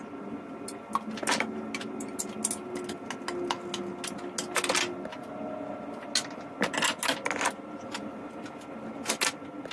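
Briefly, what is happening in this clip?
White PVC pipe lengths and tee fittings being handled and fitted together.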